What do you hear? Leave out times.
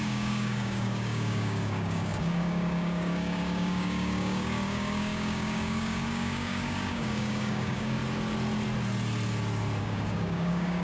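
Plymouth Duster race car's engine heard from inside the cockpit during a race, loud throughout.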